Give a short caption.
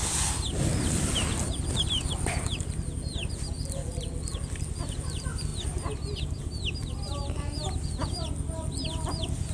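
Rapid, high, falling chirps of small birds or chicks, repeated many times, with lower clucking calls of fowl in between.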